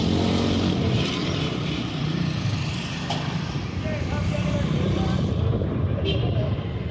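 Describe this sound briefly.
Street-side background noise: people talking over a steady, low engine-like hum.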